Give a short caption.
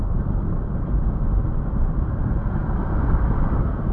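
Steady road, wind and engine noise heard inside a Toyota FJ Cruiser cruising at about 65 mph on the freeway.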